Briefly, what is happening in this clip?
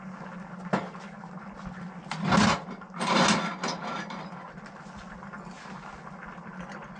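Glass oil lamp being handled and lit.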